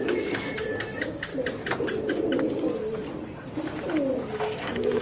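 Domestic pigeons cooing, low wavering coos repeating, with scattered light clicks and taps.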